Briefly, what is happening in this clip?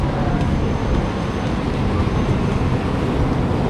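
City street traffic.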